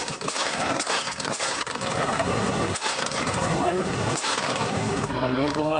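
Loose gravel pebbles clattering onto asphalt as they fall out from under a car's underbody, stones picked up when the car ran off into a gravel trap. The clicks come thick and irregular throughout.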